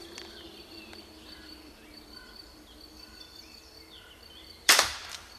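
A single shot from an EK Archery Adder repeating pistol crossbow fitted with Venom Extreme 190-pound limbs, about four and a half seconds in: one sharp, loud crack of the string and limbs releasing, dying away within about half a second.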